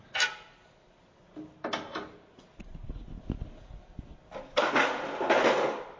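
A large sheet of Durabar steel checker plate being lifted and carried by hand. It gives a few separate knocks and clanks, then longer stretches of scraping and rattling metal noise from about four and a half seconds in.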